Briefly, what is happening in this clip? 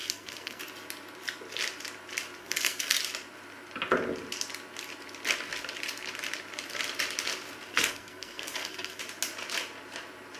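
Plastic bag of frozen mixed vegetables crinkling and rustling as it is handled and slit open with a knife, in irregular crackles with a few sharp knocks.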